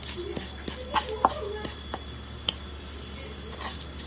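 Stone pestle working chili spice paste in a stone mortar (Indonesian ulekan and cobek), grinding it by hand: a few scattered soft knocks and scrapes of stone on stone.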